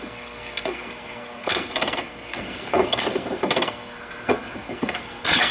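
A wheelchair wheel being tapped by hand to knock it up off the metal pegs of a vise-mounted tire installation tool: a series of irregular knocks and rattles about a second apart, the loudest near the end as the wheel comes free.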